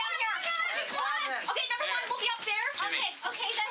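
A group of teenagers all talking over one another at once, with many voices overlapping and no one voice standing out.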